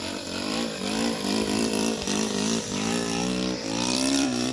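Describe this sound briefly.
Magnum .80 glow engine of a radio-controlled SPAD model airplane in flight. Its pitch swoops up and down again and again as the plane throttles and passes.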